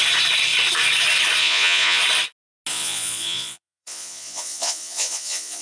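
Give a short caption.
Bay leaves and green chillies sizzling loudly in hot oil in an aluminium pot. After two abrupt cuts, chopped onions frying more quietly while a metal slotted spoon stirs them, clicking and scraping against the pot.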